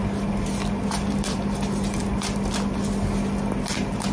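A deck of tarot cards being shuffled by hand: a handful of sharp card clicks at irregular intervals, over a steady low hum.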